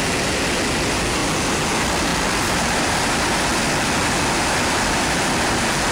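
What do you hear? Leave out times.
Muddy floodwater pouring over a concrete wall and crashing into a construction pit: a loud, steady rush of water.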